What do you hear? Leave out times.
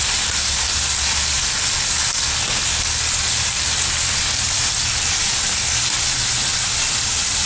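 Potato wedges and green chillies frying in mustard oil in an aluminium kadai: a steady, even sizzle.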